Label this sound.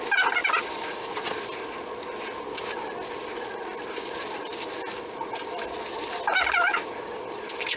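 animal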